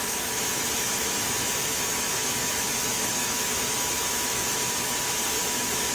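Steady whooshing fan and air-handling noise in a powered-up jet cockpit, with a thin, steady mid-pitched tone running under it.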